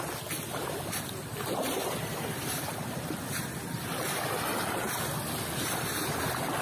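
Wind buffeting the microphone over lake water lapping against the fish cage floats, with a few brief louder swells.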